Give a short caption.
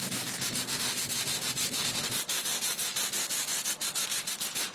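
Spray painting.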